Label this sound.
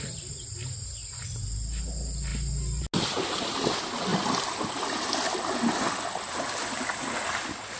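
footsteps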